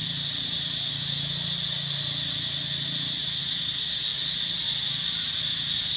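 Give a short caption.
Steady, unbroken insect chorus, high-pitched and continuous, over a low steady hum.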